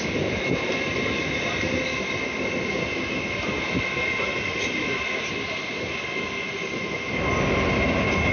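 Train at a station platform: a steady high-pitched whine over rail noise, with a low rumble building over the last two seconds or so as it moves.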